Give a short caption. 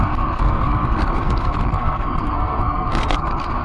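Steady rush of wind and road rumble on a ride-mounted camera's microphone while riding along a street.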